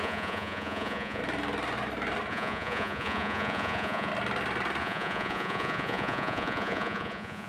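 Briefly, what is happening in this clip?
Electric desk fan spinning a paint-can-lid blade: a steady motor hum.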